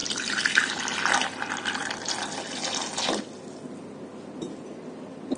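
Water poured into an aluminium pressure cooker over halved potatoes, a steady splashing that stops abruptly about three seconds in. Two faint ticks follow.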